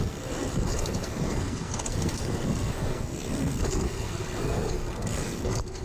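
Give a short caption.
Wind buffeting a handlebar-mounted action camera and mountain-bike tyres rolling fast over a packed-dirt trail.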